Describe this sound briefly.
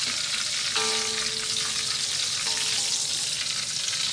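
Oil sizzling steadily as red chilies, tomato wedges, shallots and garlic fry in a steel wok. A metal spatula and a slotted skimmer scrape and knock against the wok several times, each knock ringing briefly.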